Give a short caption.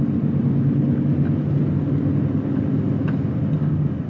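Lorry's diesel engine running while driving, with steady road noise. The engine note strengthens and eases several times.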